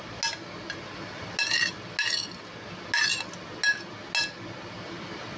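A metal utensil clinking and scraping against a ceramic plate and a glass bowl as vegetables are pushed off the plate. There are several sharp, ringing clinks at uneven intervals.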